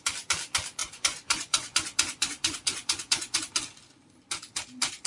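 Slatted wooden folding hand fan waved fast back and forth close to the face, making quick whooshing strokes at about four or five a second, with a brief pause about four seconds in.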